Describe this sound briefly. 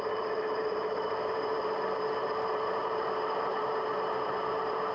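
Metalworking machine tool running steadily: a constant motor and gear whine with one strong steady tone and fainter higher ones, unchanged throughout.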